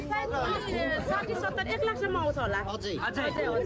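Speech only: a woman talking, with other people chattering around her.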